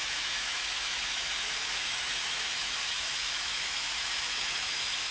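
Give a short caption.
Steady rushing noise of a passenger train in motion, heard from an open coach window: air rushing past and wheels rolling on the track.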